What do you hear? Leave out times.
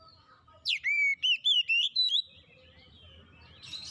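Oriental magpie-robin singing.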